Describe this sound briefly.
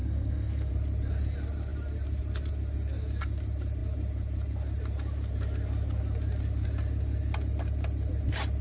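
Cordless power driver tightening the throttle-body bolts.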